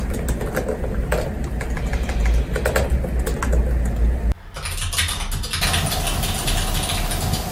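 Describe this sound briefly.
Typing on a laptop keyboard: a fast, continuous patter of faint keystroke clicks.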